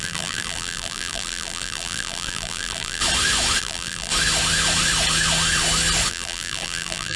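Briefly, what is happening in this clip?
Pierce fire engine's siren heard from inside the cab, cycling rapidly up and down, over the engine and road noise of the truck under way.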